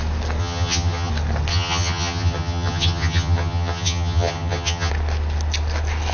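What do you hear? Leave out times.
Close-miked chewing and biting of nem chua, the Vietnamese fermented pork roll.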